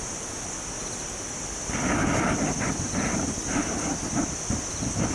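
Steady high-pitched insect chorus, crickets, from a grassy pasture. About two seconds in, a run of short, irregular, louder lower-pitched sounds joins it.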